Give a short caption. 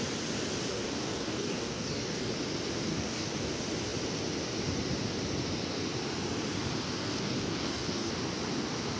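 Floodwater released through the open gates of a dam spillway, rushing down the concrete chute: a loud, steady rush of water.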